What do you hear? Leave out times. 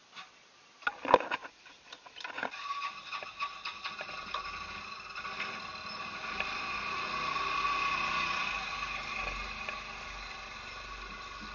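A few knocks and clicks as the motor scooter is handled.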